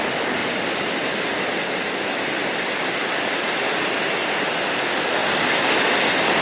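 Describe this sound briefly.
Ocean surf: waves breaking and washing in.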